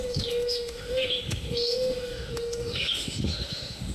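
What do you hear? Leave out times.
Birds chirping and calling throughout, with a lower call repeated again and again on one pitch. Under them, rustling and scraping of a digging stick worked into dry forest soil among dead twigs.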